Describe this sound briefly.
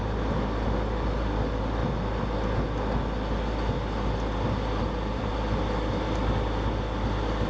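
Terex Finlay tracked mobile crusher running, a steady loud mechanical drone with a deep rumble and a few steady whining tones over it.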